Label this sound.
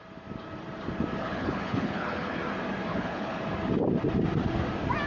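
jet engine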